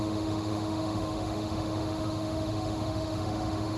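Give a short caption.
Engine-driven inflation fans running steadily, blowing cold air into hot-air balloon envelopes lying on the ground.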